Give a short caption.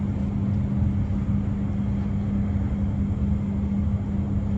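A steady low machine hum with a deeper rumble beneath it, and a few faint clicks scattered through.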